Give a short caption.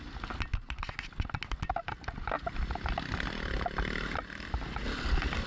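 Dirt bike engine running under way on a rough dirt trail, with many sharp clacks and rattles from stones and the bike's chassis over the bumps.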